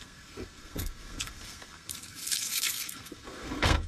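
Gear being handled in the open rear load area of an SUV: a few light clicks, then a jangling metallic rattle like keys or buckles, and a heavy thump near the end.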